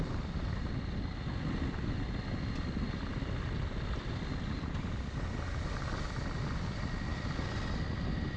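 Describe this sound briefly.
Adventure motorcycle under way: the engine running, with wind rushing over the camera microphone and a faint whine that comes and goes.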